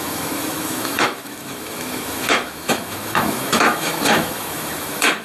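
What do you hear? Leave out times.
Tin snips cutting the sheet-steel body panel of a vehicle's front guard to enlarge a hole.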